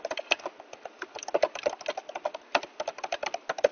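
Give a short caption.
Typing on a computer keyboard: runs of quick keystroke clicks, with a couple of short pauses.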